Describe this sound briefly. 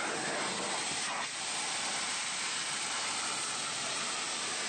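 High-pressure washer jet spraying water onto a car's wheel, tyre and wheel arch: a loud, steady hiss of spray.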